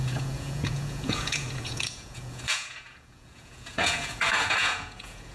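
Small screwdriver clicking on a chainsaw carburetor's metal body as the fuel-pump cover screws are backed out, a few light ticks, then the cover and screws clattering into a metal parts tray in a loud burst of sharp clinks about three and a half seconds in.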